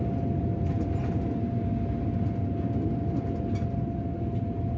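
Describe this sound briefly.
Train running along the track, heard from the front of the train.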